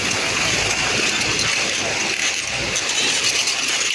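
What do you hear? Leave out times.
Cycle rickshaw wheels rolling through standing water on a flooded road, a steady wash of splashing, with street traffic around it.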